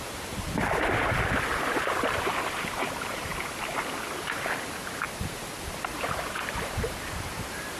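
A hooked wels catfish thrashing at the water's surface: a burst of splashing about half a second in, then scattered smaller splashes and drips.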